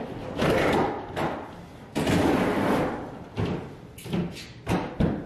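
Wall-to-wall carpet being rolled up by hand: repeated bursts of rustling and scraping, the longest about a second, with short dull thumps as the heavy roll is pushed over on the floor.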